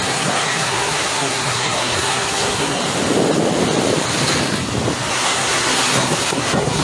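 Small sea waves breaking and washing up the sand at the water's edge, swelling briefly about halfway through, with wind buffeting the microphone.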